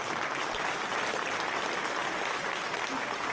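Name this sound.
applause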